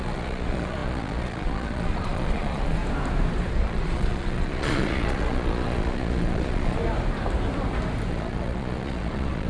Xinyi District, Taipei City, Taiwan - SoundWalk